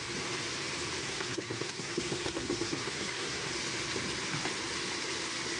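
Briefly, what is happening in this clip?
Diced carrots sizzling as they fry in oil in a frying pan.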